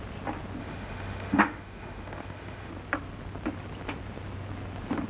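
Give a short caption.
Steady hiss and low hum of an early-1930s film soundtrack, with scattered soft clicks.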